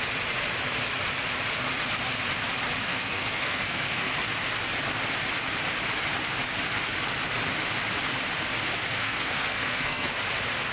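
Small waterfall pouring into a rock pool close by: a loud, steady rush of water. Near the end the low rumble in it drops away.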